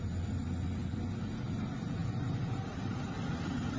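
Large mining haul truck's diesel engine running steadily as the truck drives, a deep low rumble with a faint high whine above it.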